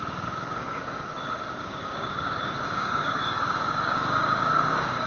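Apache RTR 200 4V motorcycle's single-cylinder engine running at low speed, heard from a handlebar-mounted camera, with the noise of surrounding traffic. It gets a little louder about two seconds in.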